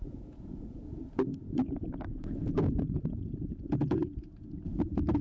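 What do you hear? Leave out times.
Muffled underwater sound through a camera's waterproof housing: a low, churning rumble of moving water, broken by many sharp clicks and knocks.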